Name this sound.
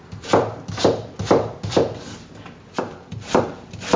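knife chopping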